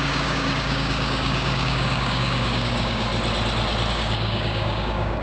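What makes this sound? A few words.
tractor engine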